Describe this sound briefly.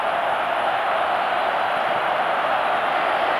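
Football stadium crowd: a steady, dense noise of thousands of fans, heard through an old TV broadcast.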